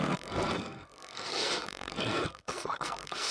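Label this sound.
dirt bike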